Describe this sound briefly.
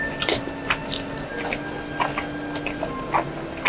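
Close-miked chewing of jjajangmyeon noodles in black bean sauce: quiet.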